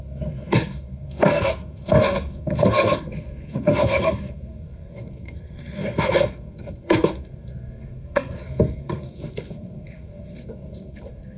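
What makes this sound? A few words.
knife chopping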